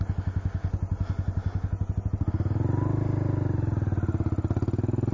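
Honda Grom's small single-cylinder engine chugging at low revs with evenly spaced firing pulses, then revving up about halfway through as the bike pulls away, running louder and steadier to the end.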